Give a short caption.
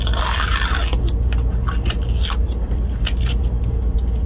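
A plastic glitter jar being opened: a sharp click as the lid comes off.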